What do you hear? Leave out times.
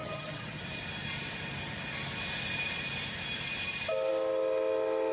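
Amtrak California passenger train led by an F59PHI diesel locomotive passing close by and sounding its multi-chime air horn: two long blasts.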